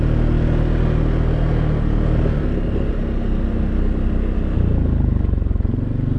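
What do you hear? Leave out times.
Can-Am Outlander 700 ATV engine running while riding along a trail, its engine note changing a few times as the throttle varies.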